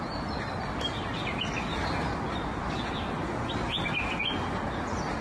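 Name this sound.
bird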